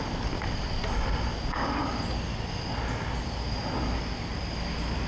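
Crickets and other insects singing in a steady, high, even trill, with a faint regular ticking pulse above it. Two faint clicks sound, the clearer one about two seconds in.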